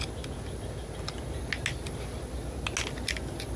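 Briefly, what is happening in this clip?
Metal pick clicking and scraping against a vintage Johnson outboard carburetor's metal body while prying out the old needle-valve packing nuts.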